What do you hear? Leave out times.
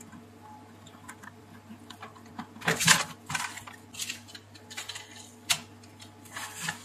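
Plastic housing parts of a steam iron being handled and fitted together, giving irregular clicks, knocks and rustles.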